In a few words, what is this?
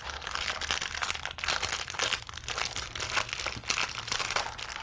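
plastic packaging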